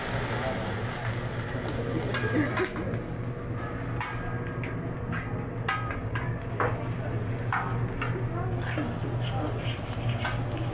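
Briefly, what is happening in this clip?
Food sizzling on a hot hibachi steel griddle.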